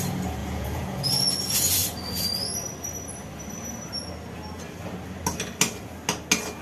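Steel spoon knocking and scraping against a steel pan in a run of quick clicks during the second half, stirring a thick gram-flour batter. Before that, a soft hiss with a few thin high whistling tones, one held for about two seconds.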